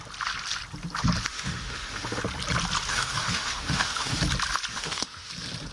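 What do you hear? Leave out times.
Wind buffeting the microphone over choppy sea against a kayak, with water sloshing and scattered knocks and clatter from handling gear aboard.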